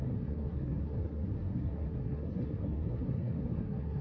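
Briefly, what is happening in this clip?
Steady, deep engine and airflow noise inside the passenger cabin of an Airbus A320-212 during the climb after takeoff. A few faint steady tones sit above it from its CFM56 turbofan engines.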